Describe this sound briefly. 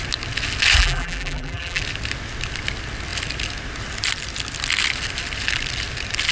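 Blizzard wind buffeting the camera microphone in a steady low rumble, with wind-driven snow striking the camera in irregular crackling ticks.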